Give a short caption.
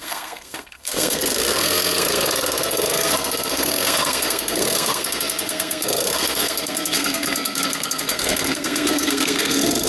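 Stihl BG 86 handheld leaf blower being started: scattered clicks and knocks of handling, a short louder burst.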